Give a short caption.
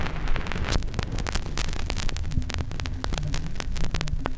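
Vinyl record surface noise from the stylus riding the lead-in groove of an LP: a steady hiss with frequent crackles and sharp pops.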